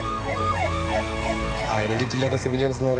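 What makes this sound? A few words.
siren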